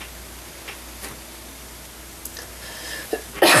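A few faint ticks as a clear acrylic stamp is handled on card, then near the end a woman's sudden loud sneeze-like burst followed by throat clearing.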